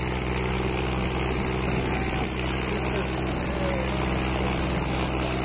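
John Deere 5039 tractor's three-cylinder diesel engine running hard and steady under heavy load, dragging a 19-disc harrow.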